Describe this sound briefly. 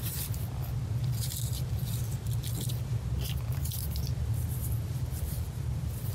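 Paper and lace trim being handled and arranged on a cutting mat: light, scattered rustles and small taps, over a steady low hum.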